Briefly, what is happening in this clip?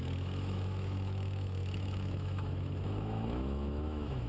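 Polaris RZR side-by-side engine heard close up while driving on a dirt trail, its pitch climbing and dropping several times as the throttle is opened and eased off.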